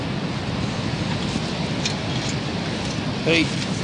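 Steady wind rushing and buffeting over the microphone on an open, windy beach. A short spoken word cuts in near the end.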